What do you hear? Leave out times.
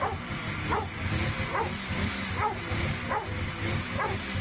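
Polaris XLT 600 three-cylinder two-stroke snowmobile engine firing in a few short bursts on its first start.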